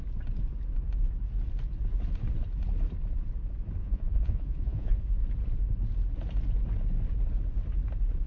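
Toyota 4Runner driving along a muddy dirt road: a steady low rumble of engine and tyres, with scattered light knocks and clicks.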